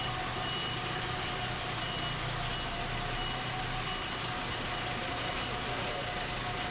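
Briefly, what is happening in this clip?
City bus's diesel engine running as it reverses.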